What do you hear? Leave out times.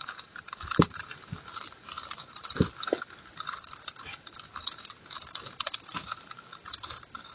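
Layers of a GAN 3x3 speed cube being turned quickly by hand to scramble it: a faint, rapid run of small plastic clicks with a few louder clacks.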